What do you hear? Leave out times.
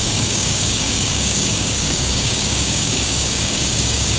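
Steady fizzing hiss from a homemade HHO water-electrolysis cell under voltage, as gas bubbles form between its stacked metal plates.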